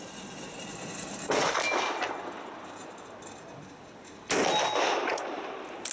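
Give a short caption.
Manurhin MR73 revolver firing .38 Special rounds slow-fire.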